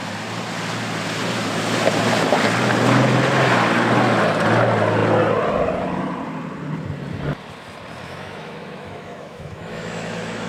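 Nissan Patrol 4x4 driving through a river, its engine labouring under load over the loud rushing splash of water thrown up by the wheels, building to a peak about three seconds in and then fading. Later another off-road vehicle's engine runs at a steady note.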